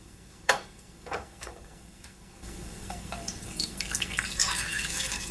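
Milk being poured into an enamel saucepan: a pouring splash that grows louder and stops shortly before the end, after two light knocks about half a second in.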